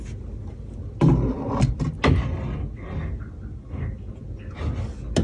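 Knocks and rattles of a tripod light stand being worked loose and pulled out of a puppy whelping box: a sharp knock about half a second in, two more shortly after, and a quick pair near the end.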